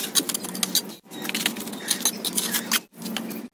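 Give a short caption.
Steel trowel scraping and spreading wet mortar over brickwork, with small irregular clicks and taps of the blade on brick. The sound cuts out briefly a few times.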